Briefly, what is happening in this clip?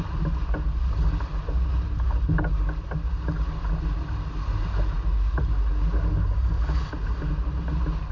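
Steady rush and rumble aboard a sailboat under way: wind buffeting the microphone and water running along the hull, with no break.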